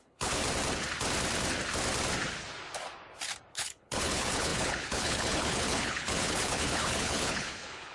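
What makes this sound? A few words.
raspberry noise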